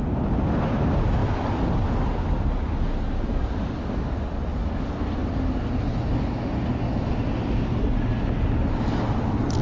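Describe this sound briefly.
Road traffic passing on the bridge beside the walkway, cars swelling and fading now and then, over a steady low rumble of wind on the microphone.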